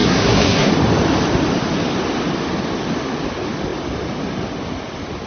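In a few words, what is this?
ocean waves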